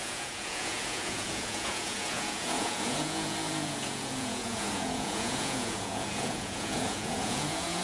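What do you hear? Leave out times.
Sawmill machinery running steadily: the band-saw line and its conveyors.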